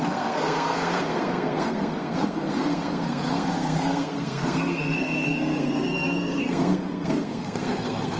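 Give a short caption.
Monster truck engine revving over a loud, continuous din.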